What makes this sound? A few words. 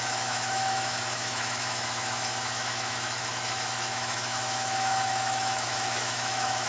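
lathe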